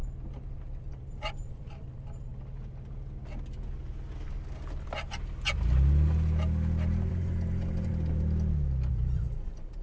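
Jeep Wrangler engine heard from inside the cab, running steadily as it crawls over a rough mud track, then revving harder under load for about three seconds past the middle before easing off. A few sharp knocks and rattles come in along the way.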